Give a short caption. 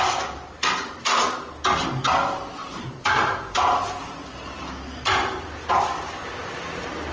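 Steel trowel being swept hard across Venetian lime plaster to burnish it.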